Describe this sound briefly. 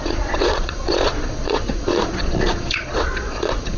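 Close-miked crunching and chewing of raw cucumber chunks, with wet mouth clicks, bite after bite.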